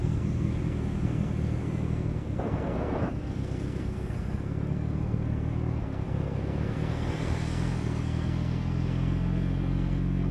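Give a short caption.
Motorcycle engine running steadily while riding.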